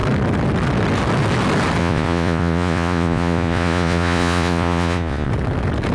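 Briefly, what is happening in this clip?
Loud, steady wind noise from freefall buffeting a skydiver's camera microphone.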